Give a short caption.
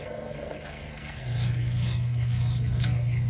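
Hand knife cutting into the rubber of a used tire, a hissing scrape with each short stroke.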